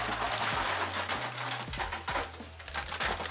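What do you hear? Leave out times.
Old asphalt shingles being torn off a roof: irregular scraping and clattering with many sharp knocks as the pieces come loose and fall, over a steady low rumble.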